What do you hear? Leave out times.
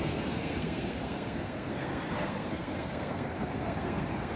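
Baltic Sea surf breaking on a sandy beach and washing up the shore.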